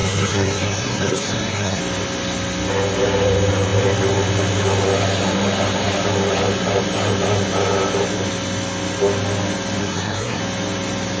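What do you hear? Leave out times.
Pressure washer running, a steady motor hum under the hiss of its water jet spraying the underside of a car to degrease it.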